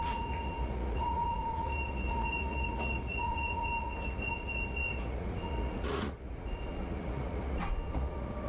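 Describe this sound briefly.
Chemins de fer du Jura ABe 2/6 electric railcar running, heard from the cab.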